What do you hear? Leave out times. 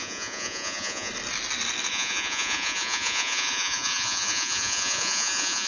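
A toy RC car's small electric drive motor spinning a wheel, run from a prototype motor shield: a fast rattling whir that grows steadily louder.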